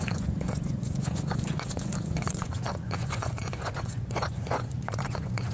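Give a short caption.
Stone pestle pounding and grinding raw shallots and garlic in a stone mortar (Indonesian cobek and ulekan): irregular crunching, scraping and knocking of stone on stone. A steady low rumble runs underneath.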